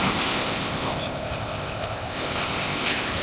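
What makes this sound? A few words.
ocean waves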